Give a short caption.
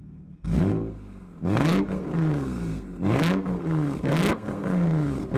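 BMW E36 M3 straight-six heard at its twin-tip exhaust.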